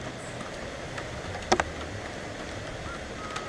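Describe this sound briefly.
Steady rain falling.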